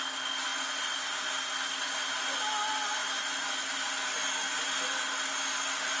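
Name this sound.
food processor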